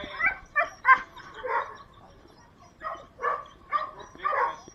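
Dogs in shelter kennels barking repeatedly, short barks at irregular intervals, with a pause of about a second near the middle.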